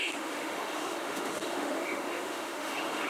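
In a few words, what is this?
soccer ball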